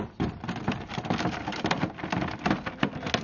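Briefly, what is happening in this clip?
Water splashing and dripping as a landing net is lifted out of a dock-side holding tank with crayfish in it and emptied into a plastic tub.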